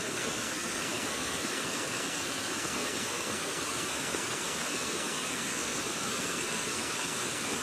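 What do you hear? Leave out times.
Waterfall pouring over a tall rock cliff into a pool: a steady, unbroken rush of falling water.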